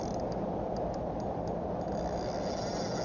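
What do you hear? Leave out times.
Fishing reel ticking and whirring under load from a hooked fish, over a steady low rumble.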